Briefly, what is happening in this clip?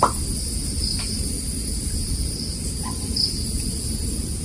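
Forest insect chorus, a steady high buzz.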